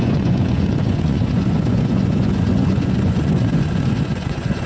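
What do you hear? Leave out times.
Helicopter in flight heard from inside the cabin.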